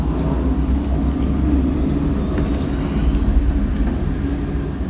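A low steady rumble that swells a little through the middle, with a few faint taps of a white pen dabbing dots onto paper.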